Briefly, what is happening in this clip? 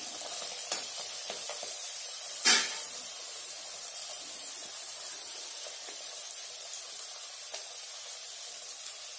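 Egg-stuffed paratha sizzling as it shallow-fries in oil in a kadai.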